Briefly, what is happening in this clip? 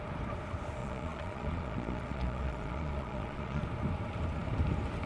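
Road traffic noise with wind rumbling on the microphone.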